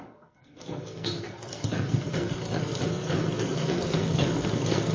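Domestic sewing machine stitching fabric. There is a click at the start; about a second in the machine gets going and runs steadily with a fast, even rattle.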